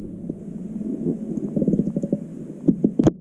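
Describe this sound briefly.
Airsoft pistol fired underwater, heard from below the surface.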